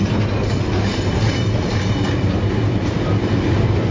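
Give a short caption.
A long freight train of covered hopper wagons rolling steadily past at close range, its wheels rumbling and clattering over the rail joints.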